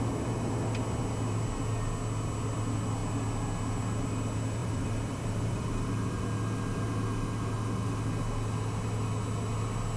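Daher TBM 910's Pratt & Whitney PT6A-66D turboprop idling on the ground, a steady low drone with a faint high whine, heard inside the cockpit. A light click about half a second in.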